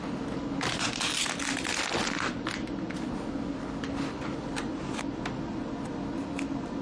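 Purple nitrile exam gloves being peeled off, a burst of crinkling and rustling about half a second in that lasts a couple of seconds, followed by scattered light clicks and taps.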